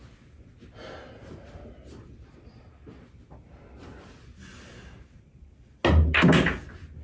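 A pool shot: a knock as the cue strikes the cue ball about five and a half seconds in, followed by a louder, sharper clack of billiard balls colliding, and a smaller knock near the end as a ball meets the cushion.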